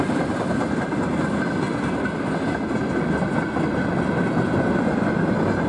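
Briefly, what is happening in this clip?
Trains passing at close range: the steady rolling noise of steel wheels on rail with clickety-clack over the rail joints, from a freight train of tank wagons and an electric multiple unit going by.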